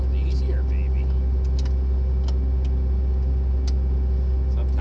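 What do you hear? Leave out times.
An engine running steadily with a low drone, and a few sharp metal clinks from hands and tools on the corn head's row-unit gathering chains.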